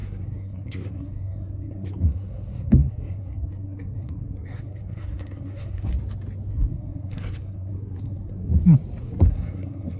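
Mouth sounds of eating a shrimp po'boy sandwich: chewing with small clicks, and four short low throat sounds with falling pitch in two pairs, about two seconds in and near the end. A steady low hum of the car cabin runs underneath.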